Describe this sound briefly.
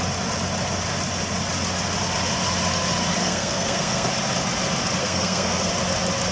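Diesel engines running steadily.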